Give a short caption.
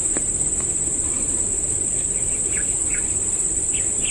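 Steady, high-pitched drone of a chorus of insects, with a few faint chirps and clicks over it.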